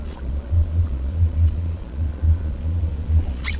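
Wind buffeting the microphone: an uneven low rumble that swells and dips in gusts, with a brief high sound near the end.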